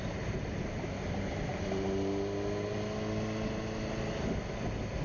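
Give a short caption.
Sport bike engine running at highway speed under a constant rush of wind and road noise.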